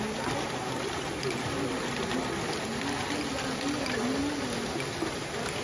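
LEGO Great Ball Contraption modules running: small motors whirring with a pitch that wavers up and down, and plastic balls clicking and clattering through the mechanisms.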